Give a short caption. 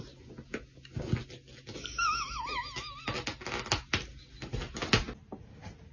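Scattered light taps and rustles as a cat bats a small toy on a quilted bedspread.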